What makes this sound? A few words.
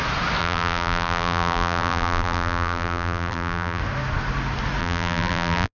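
traffic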